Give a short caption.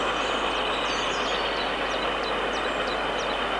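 A steam train running in the distance, still out of sight, heard as a steady, even noise. Small birds chirp and sing high over it throughout.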